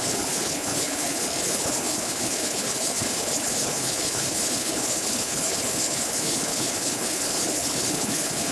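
LDPE blown film extrusion line running: a steady, loud machine noise with a faint constant tone, unchanging throughout.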